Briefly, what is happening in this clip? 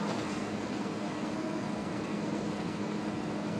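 Hydraulic demolition excavators running with a steady droning hum while their crusher jaws bite into a building's steel frame and concrete, with metallic clattering and crashes of falling debris.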